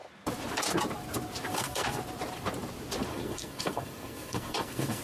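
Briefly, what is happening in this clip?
Scattered sharp clicks and taps of small parts and pliers being handled at a table while a propeller is fitted onto a motor mount.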